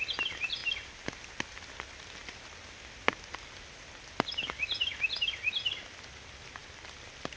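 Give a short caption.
Steady rain falling in woodland.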